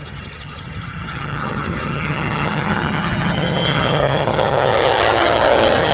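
Avro Vulcan XH558's four Rolls-Royce Olympus turbojets, growing steadily louder as the delta-wing bomber comes in low towards the listener, with a thin high whine over the rumble.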